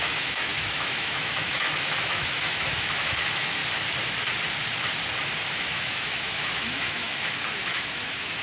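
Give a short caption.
Heavy thunderstorm rain falling steadily.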